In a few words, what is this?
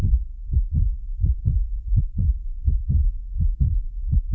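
heartbeat sound effect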